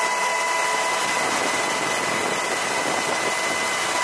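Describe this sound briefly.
Helicopter running: steady rotor and turbine wash.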